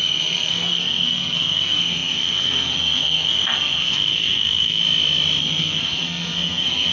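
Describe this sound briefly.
WAM mixer running empty, its electric motor and gear reducer turning the paddle agitator.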